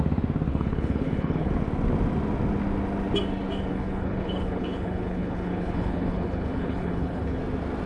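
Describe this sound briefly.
Small scooter engine running steadily while riding along a road, with wind and road noise rushing over the microphone.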